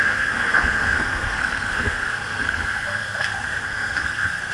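Steady rush of a shallow river running over small rapids, with a brief low rumble about a second in.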